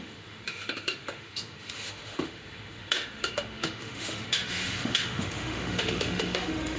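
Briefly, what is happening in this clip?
Steel tyre lever scraping and clinking against a chrome spoked motorcycle wheel rim as the tyre bead is levered back on over a new inner tube: irregular metallic clinks and scrapes.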